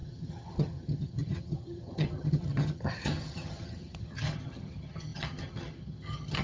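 Handling noise as the old probe manifold's wires and plugs are pulled through a small hole in the oven's metal cavity: scattered light clicks and knocks, with two sharper knocks about a second and a half apart.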